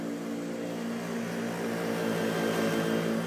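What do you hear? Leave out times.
Hoover Junior U1104 upright vacuum cleaner running on carpet.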